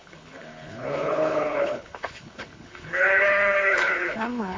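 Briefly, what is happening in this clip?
Sheep bleating.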